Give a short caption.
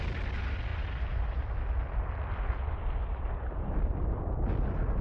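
Deep rumbling tail of a large explosion, slowly dying away.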